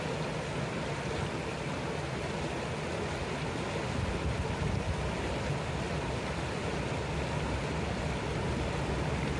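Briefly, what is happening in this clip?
A wide, shallow river rushing steadily over a stony riffle.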